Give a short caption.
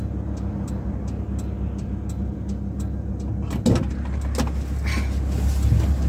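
VW T4 van doors being worked while the engine idles.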